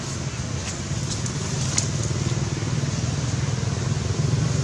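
A motor vehicle's engine running, a steady low rumble that grows a little louder, with a few faint ticks in the first couple of seconds.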